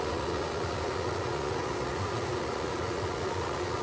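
Steady hiss of a running blower fan with a low, even hum underneath.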